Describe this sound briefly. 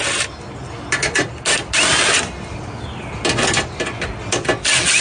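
DeWalt 20-volt cordless driver backing screws out of a sheet-metal frame, running in several short bursts, some with a rising motor whine.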